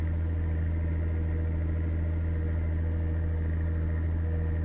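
Massey Ferguson 6280 tractor's diesel engine running steadily under load, pulling a plough through the soil; a constant low drone.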